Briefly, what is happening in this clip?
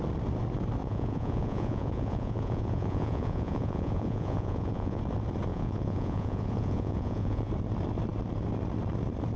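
2013 Harley-Davidson Dyna Fat Bob's V-twin engine running steadily at cruising speed, heard from the rider's seat as a constant low drone mixed with wind and road noise.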